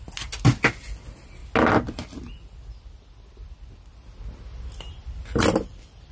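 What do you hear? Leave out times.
Flush wire cutters snipping thin copper weaving wire.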